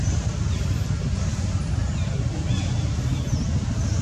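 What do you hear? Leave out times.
Outdoor ambience.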